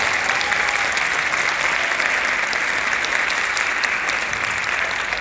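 Theatre audience applauding steadily after a dance number, the clapping starting to die away near the end.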